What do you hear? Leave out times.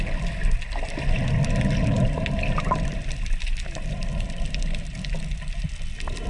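Underwater sound picked up by a submerged camera: a muffled rush of water with low rumbling swells, dotted with many short faint clicks.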